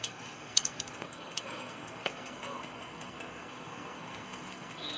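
Scattered sharp metallic clicks from a small spanner and hands working on the gears and nuts inside the open timing case of a Royal Enfield Classic 350 engine, with one louder click near the end.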